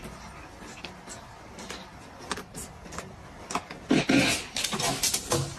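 Close-miked eating sounds from a person eating roast lamb ribs by hand: faint chewing and small clicks at first, then a run of louder mouth smacks and rustles from about three and a half seconds in.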